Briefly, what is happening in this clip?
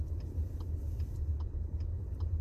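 Cabin noise of a Skoda Octavia 2.0 TSI driven slowly on snow on studded Nokian Hakkapeliitta 10 tyres: a steady low rumble from engine and road, without the stud hum heard on asphalt.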